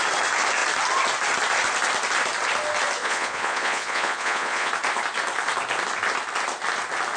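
Small crowd applauding, a dense patter of hand claps that slowly eases off.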